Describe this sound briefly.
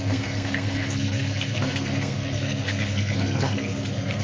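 Stuffed brinjals (eggplants) sizzling steadily in hot oil on a high flame, with a few sharp crackles, over a steady low hum.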